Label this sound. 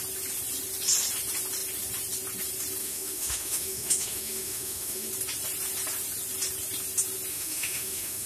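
frying food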